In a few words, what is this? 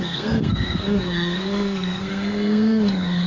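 RC airplane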